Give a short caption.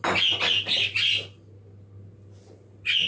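Pet bird chirping.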